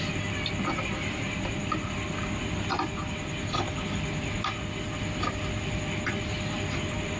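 Tailor's shears snipping through trouser cloth: about eight short, sharp clicks at irregular intervals, the loudest about halfway through, over a steady low hiss.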